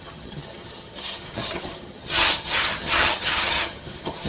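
Flour being mixed into a wet yeast batter in a glass bowl, first with a utensil and then by hand, as the dough comes together: scraping and rubbing against the bowl. Faint clicks at first, then two louder rubbing scrapes about two and three seconds in.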